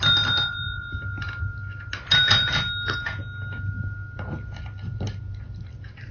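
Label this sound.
call bell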